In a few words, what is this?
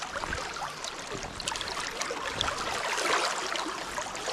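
river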